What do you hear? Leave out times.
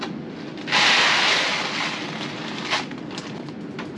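Dry beans and rice poured from plastic bags into a Mylar food-storage bag.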